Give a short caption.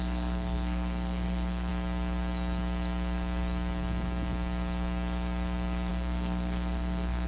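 Steady electrical mains hum with a buzz of overtones on the nest camera's audio.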